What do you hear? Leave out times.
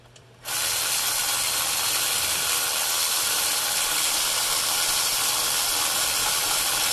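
Cordless power tool running, spinning out an alternator mounting bolt.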